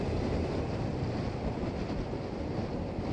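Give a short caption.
Motorcycle cruising at highway speed: a steady rush of wind and road noise on the microphone, with the engine's even hum rising out of it in stretches and sinking back under the wind.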